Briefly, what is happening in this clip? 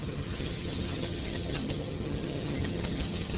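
Freight cars of a Union Pacific freight train rolling past at close range: a steady heavy rumble of steel wheels on rail.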